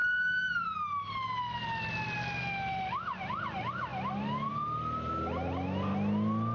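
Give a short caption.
Car engines revving hard and accelerating away, climbing in pitch through the gears.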